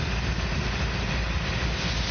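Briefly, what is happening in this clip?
Two Norfolk Southern diesel locomotives moving slowly as light power, their engines rumbling steadily.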